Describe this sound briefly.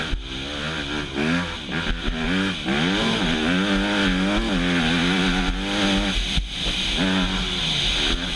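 Motocross bike engine, heard from on the bike, revving up and down over and over as it accelerates out of turns and backs off for jumps. A steady hiss runs under it, with a few sharp knocks along the way.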